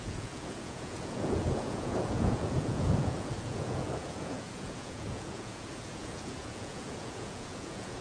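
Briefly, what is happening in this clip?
A steady rushing noise like rain.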